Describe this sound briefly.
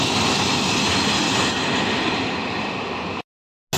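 Freight train of cement tank wagons passing close by: a steady, loud noise of steel wheels running on the rails.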